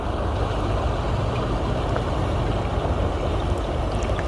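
Steady rush of a river flowing over shallows.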